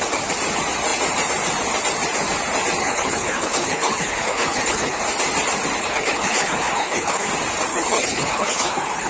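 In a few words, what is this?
train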